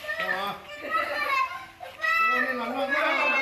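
Several people talking over one another, with children's high voices among them.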